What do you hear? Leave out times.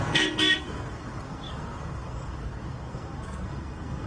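Diesel engine of a 16-wheel Mahindra Blazo X truck running steadily as the truck is driven out.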